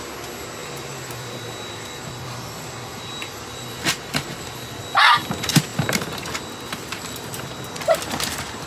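Chihuahuas scrabbling at a wire pen: light clicks and knocks, and one short, sharp yap about halfway through, the loudest sound.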